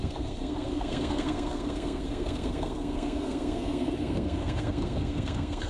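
Steady low rumble of a running vehicle, with a constant hum under it.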